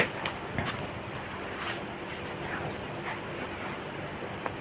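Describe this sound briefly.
A cricket chirping in the background: a steady high-pitched trill in rapid, even pulses.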